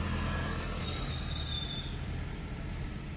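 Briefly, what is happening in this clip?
Steady low outdoor rumble of a street at night.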